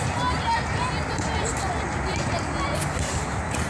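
Basketball bouncing on an asphalt court as it is dribbled: about five sharp bounces, spaced unevenly, less than a second apart, with faint voices in the background.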